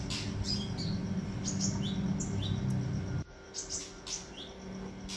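Caged leafbird (kinoi) calling: a string of short high chirps and quick downward-slurred whistles, with a short break about halfway. A low steady hum underneath cuts off about three and a half seconds in.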